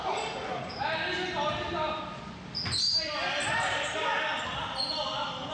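Pickup basketball game in a gymnasium: players' voices calling out while a basketball is dribbled on the hardwood court, echoing in the large hall.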